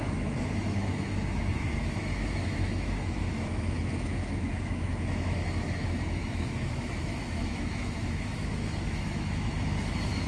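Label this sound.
freight train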